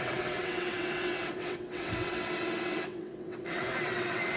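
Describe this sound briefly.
Small electric motor whirring in three runs separated by two short breaks, tilting the headlight's dual-projector bracket through its leveling travel.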